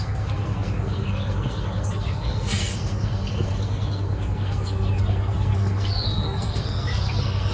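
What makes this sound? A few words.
songbird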